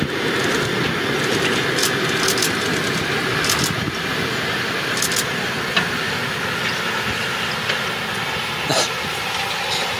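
Steam-hauled passenger train rolling across a bridge: a steady rumble of wheels on rail, with a few scattered clacks, slowly fading as the train moves away.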